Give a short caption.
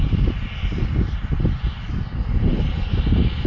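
Massey Ferguson IDEAL 7PL combine harvester running while cutting wheat, a continuous engine and machinery sound with a rushing of air that swells and fades. Its Air Sense cooling fan is running in reverse, blowing dust out of the radiators and grilles. An uneven low rumble runs under it.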